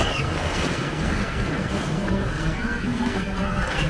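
Shallow surf washing and waves breaking, with wind rumbling on the microphone. Faint high-pitched calls of people carry over it near the start and again near the end.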